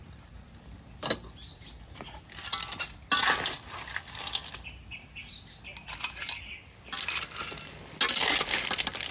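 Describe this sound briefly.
Metal spatula scraping a steel wok and cooked clam shells clinking against each other and into a glass bowl as they are scooped out.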